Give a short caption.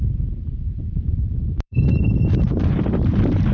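Wind buffeting the microphone, a steady low rumble.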